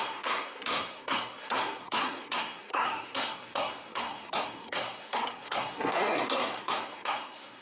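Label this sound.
wood carving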